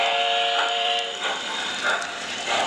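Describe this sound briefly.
Model steam locomotive's sound system: a steady hiss.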